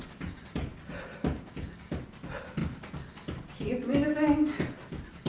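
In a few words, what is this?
footsteps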